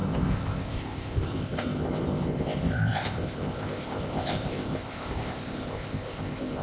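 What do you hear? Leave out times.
Outboard-powered speedboats running fast through choppy inlet water: a steady engine drone mixed with the rush of water and wind, broken by irregular sharp slaps.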